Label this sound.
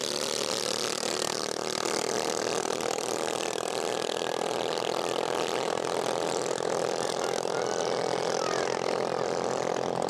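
boat engine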